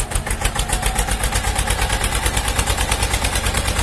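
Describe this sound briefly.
Diesel tractor engine running with a fast, even chugging beat.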